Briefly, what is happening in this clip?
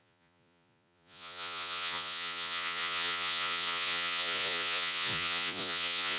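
Toothbrush bristles scrubbing a tarnished brass model locomotive shell with cleaning paste to remove the tarnish.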